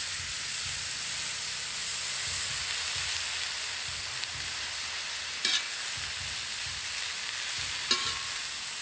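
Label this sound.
frying food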